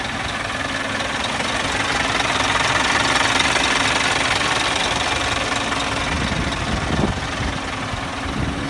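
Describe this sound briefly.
Scania G480 truck's six-cylinder diesel engine idling steadily.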